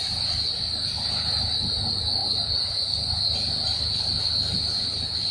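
Crickets trilling in one steady, high, unbroken tone.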